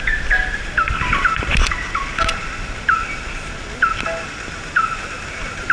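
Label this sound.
bicycle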